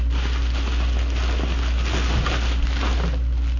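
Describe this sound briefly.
Plastic bubble wrap rustling and crinkling as it is handled and pulled away by hand, a steady run of small crackles.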